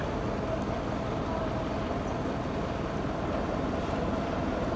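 A vehicle engine running steadily: a low rumble with a constant hum, holding the same level throughout.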